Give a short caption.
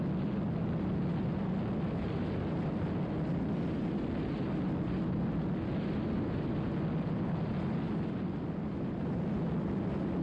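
MV Agusta F3 800's three-cylinder engine at full throttle from a standstill.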